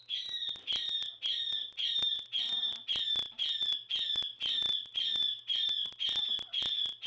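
Three-week-old border collie puppy squealing: a rapid, regular series of high-pitched yelps, about two a second, the first rising in pitch.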